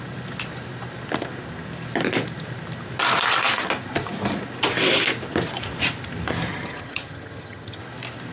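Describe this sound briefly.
Paper and adhesive backing being handled by hand.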